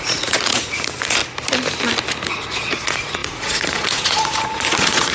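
Brown paper bag being handled and crumpled, a run of irregular crinkles and crackles of paper.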